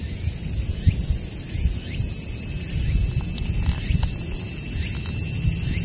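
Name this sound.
insects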